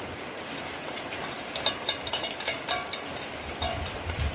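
Steady rain hiss, with a run of sharp metallic clicks from about two seconds in as a small stainless steel bowl knocks and scrapes against a larger steel bowl while salad dressing is tipped out of it.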